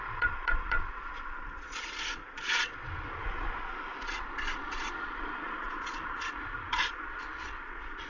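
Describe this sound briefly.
Steel brick trowel working bricks and mortar.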